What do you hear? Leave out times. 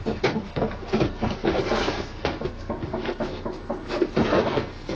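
Footfalls, scuffs and irregular thumps of two men sparring on padded gym mats, with a few louder thumps among the shuffling.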